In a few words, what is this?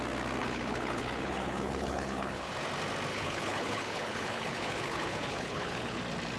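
tractor engine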